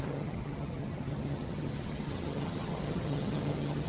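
Rough ocean surf breaking and washing up the beach, a steady rushing noise, with wind rumbling on the microphone.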